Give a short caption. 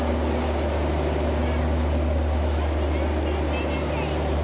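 Diesel generator sets in a train's luggage, brake and generator car running with a loud, steady low drone and hum.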